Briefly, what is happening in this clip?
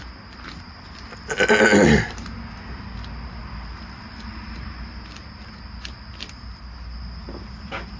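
Gloved hands working fiberglass casting tape around a metal pipe joint, with small scattered clicks and crinkles, under a steady high insect trill.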